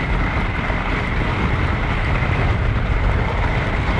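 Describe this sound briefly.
Wind rumbling on the camera microphone as an e-bike rides across snow, with a thin, steady high whine underneath.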